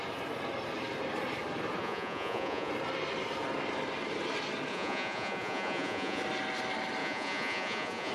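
E-class electric tram running along its track, a steady wheel-on-rail running noise with a faint electric whine from its traction motors.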